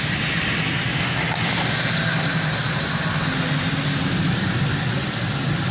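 Heavy rain pouring down, a steady hiss heard from inside through window glass, with one sharp click about a second in.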